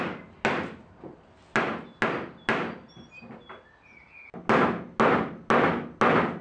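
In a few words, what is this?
hammer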